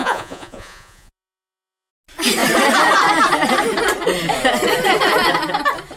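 Human laughter: one round of laughing fades out about half a second in, a short stretch of silence follows, then a second round of laughter starts near two and a half seconds in and dies away near the end.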